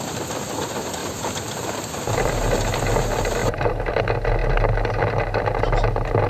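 Rain on a car window as a steady hiss, then, about one and a half seconds in, a steady low hum of the Ford Everest's engine idling, heard inside the cabin.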